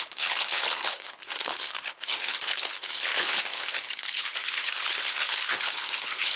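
Small plastic zip-lock bags of diamond painting drills crinkling as they are handled, in uneven bursts with brief pauses, and one short click about five and a half seconds in.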